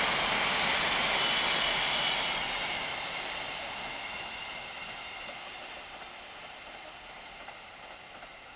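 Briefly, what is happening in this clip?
A Class 66 diesel locomotive, its two-stroke V12 engine running, passes at the head of a long train of biomass hopper wagons.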